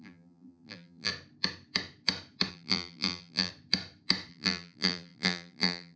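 Ratchet wrench clicking in a steady rhythm, about three sharp metallic clicks a second, each with a brief ring, as a homemade aluminium puller is screwed back onto a moped engine's clutch hub.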